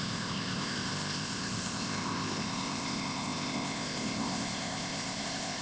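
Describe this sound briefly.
Pulling tractor's diesel engine running flat out at steady high revs under heavy load.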